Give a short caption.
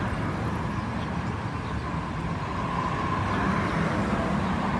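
Steady road traffic on a busy multi-lane highway: cars, pickups and motorcycles going by.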